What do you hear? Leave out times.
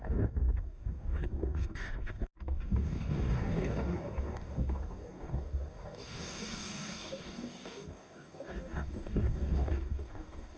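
Scuba diver's breathing heard underwater.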